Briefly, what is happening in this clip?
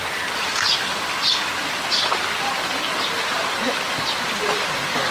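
Steady rush of running water.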